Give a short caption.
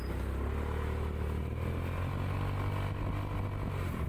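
A small engine running steadily under heavy wind noise on the microphone.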